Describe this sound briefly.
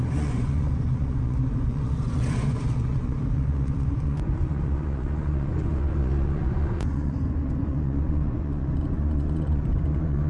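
Car road noise and engine hum heard from inside the moving car's cabin, a steady low rumble. Several brief swells of noise rise and fade over it as oncoming cars pass.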